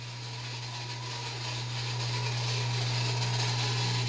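A steady low mechanical hum with an airy rushing noise, like a running motor or fan, growing louder over the first two seconds and then holding level.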